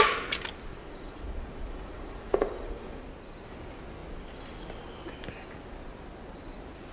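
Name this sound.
wooden knocker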